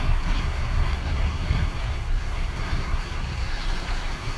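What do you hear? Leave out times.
A vehicle running, with a steady low rumble and wind noise on the microphone.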